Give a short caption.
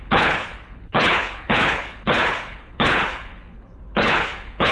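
Great Lakes Firearms GL-15 AR pistol, a 7.5-inch-barrel .223 Wylde with a muzzle brake, fired semi-automatically.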